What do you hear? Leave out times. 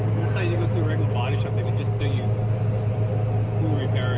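Tow truck's engine idling with a steady low drone.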